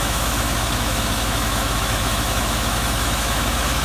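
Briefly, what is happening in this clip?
Belarus 510 tractor's 62 hp four-cylinder diesel engine running steadily under load while it drives a PTO straw chopper, mixed with the chopper's steady machinery noise. The engine note is a constant deep drone with no revving.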